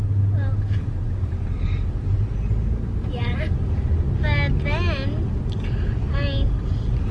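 Steady low rumble inside a car's cabin, with a young child's high-pitched chatter in short bursts partway through and again near the end.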